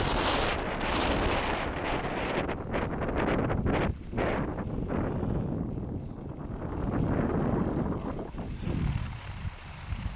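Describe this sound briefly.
Wind buffeting the microphone and skis hissing and scraping over packed snow during a downhill run, rising and falling in gusts.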